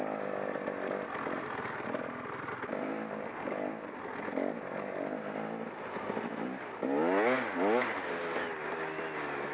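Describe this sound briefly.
KTM 300 XC-W's two-stroke single-cylinder dirt bike engine running on a trail ride, its pitch rising and falling as the throttle is worked.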